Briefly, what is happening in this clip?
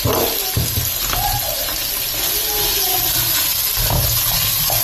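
Sliced onions and whole spices sizzling in hot oil in a non-stick saucepan, being fried toward brown, with a spoon stirring and knocking against the pan a few times.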